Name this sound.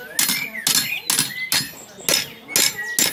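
hammer on anvil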